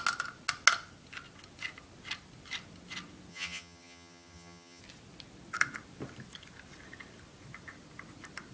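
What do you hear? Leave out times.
Small screwdriver clicking and scraping in the screw heads of a stainless-steel kitchen timer's base as the screws are undone, a string of irregular light metallic ticks.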